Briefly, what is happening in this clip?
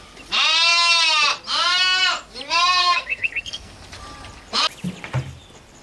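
Livestock bleating.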